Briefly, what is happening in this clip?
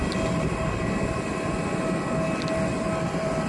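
Jet aircraft turbine running steadily.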